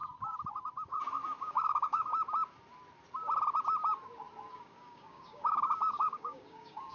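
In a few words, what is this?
zebra dove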